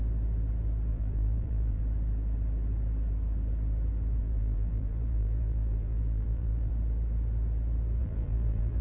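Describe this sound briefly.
Steady low rumble of a car driving at road speed, tyre and engine noise heard from inside the cabin.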